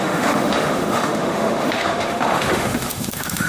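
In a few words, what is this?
clicks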